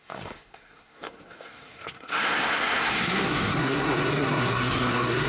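Ford F-150's 5.4-litre V8 engine starting suddenly about two seconds in and settling into a steady, loud idle, which the mechanic takes for a sign of leaking exhaust manifolds.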